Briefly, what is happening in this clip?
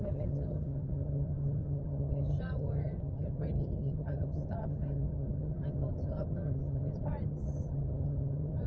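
Steady low rumble of road and engine noise inside a moving car, with faint voices over it.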